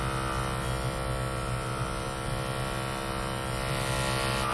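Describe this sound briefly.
Electric hair clippers running with a steady hum as they cut through hair.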